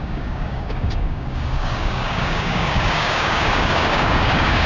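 Tyres of a pickup truck ploughing through standing floodwater on a street: a rushing splash of water that swells about one and a half seconds in and stays loud, over the low rumble of the truck.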